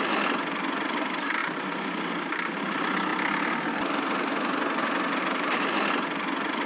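Miniature DIY toy tractor running steadily: a continuous, even engine-like drone with no breaks.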